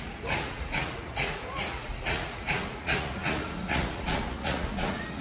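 Narrow-gauge steam locomotive Engine 190 working under steam, its exhaust chuffing in a steady beat of about two and a half beats a second over a low running rumble.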